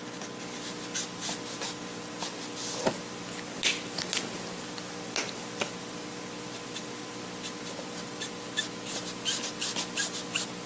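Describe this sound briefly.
Copic alcohol marker working on paper: faint scratching of the nib across the sheet.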